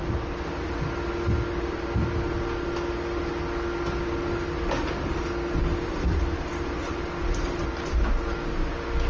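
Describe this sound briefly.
Electrical cable being handled and fastened overhead along wooden floor joists: irregular knocks, taps and a brief rustle, over a steady hum.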